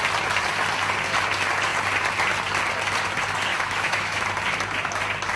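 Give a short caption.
Large audience applauding: dense, steady clapping from many people.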